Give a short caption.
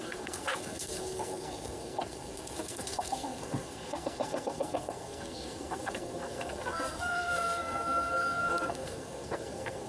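Free-range chicken flock: hens clucking and giving drawn-out calls.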